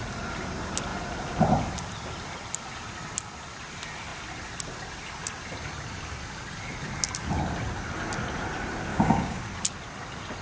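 Wet handling of a freshwater river clam's flesh as pearls are pressed out by hand. There are a few soft, low handling sounds and scattered sharp clicks of pearls knocking together in the palm, over a steady background hiss.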